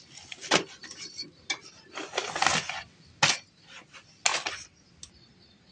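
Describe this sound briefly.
A few sharp clinks and knocks of kitchen utensils.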